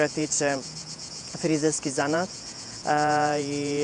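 A man's voice in short, broken phrases over a steady high-pitched insect chorus.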